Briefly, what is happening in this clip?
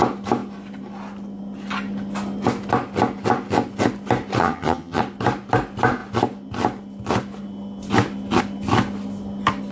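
Kitchen knife slicing an onion on a cutting board.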